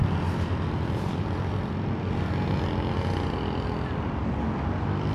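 Distant RC foam plane running on drone motors and propellers: a faint whine that drifts slightly in pitch over a steady low rumble, with a couple of brief knocks just after the start.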